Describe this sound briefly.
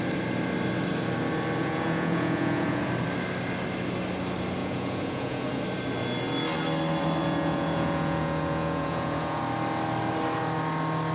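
CNC milling machine cutting a turbine blade with a carbide-insert cutter under flood coolant: a steady, loud machining drone.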